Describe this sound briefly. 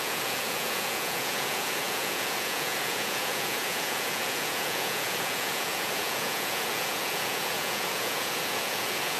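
Steady rushing of flowing water, like a forest stream or waterfall, unchanging throughout.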